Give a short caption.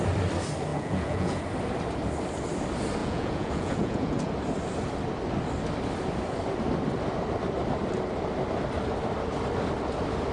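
British Rail Class 317 electric multiple unit heard from inside the carriage: a running rumble with rapid clicks of the wheels over rail joints, growing steadily louder as the train gathers speed.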